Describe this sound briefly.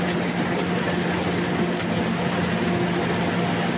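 Corn combine harvester working under load: a loud, unbroken drone of engine and threshing machinery with a steady low hum, as the header takes in dry corn stalks.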